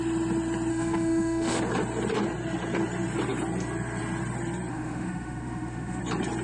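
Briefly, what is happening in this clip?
John Deere mini excavator running, its engine and hydraulics giving a steady hum with a held whine.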